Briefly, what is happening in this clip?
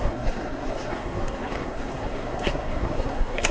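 Close-miked chewing of a chicken sandwich on a soft bun, with wet mouth clicks and smacks scattered throughout, over a low steady hum.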